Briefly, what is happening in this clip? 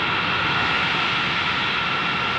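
Boeing RC-135W Rivet Joint's four CFM56 turbofan engines running at taxi power.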